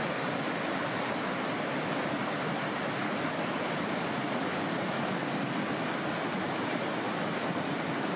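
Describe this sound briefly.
Steady, loud rush of water from a fast-flowing mountain stream cascading over rocks, with no breaks or changes.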